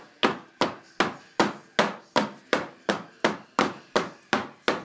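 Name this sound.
soap mold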